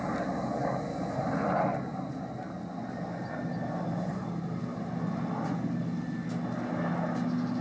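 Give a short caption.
New Holland self-propelled forage harvester running steadily under load while chopping maize, with a tractor running alongside: a deep engine drone under a steady high whine.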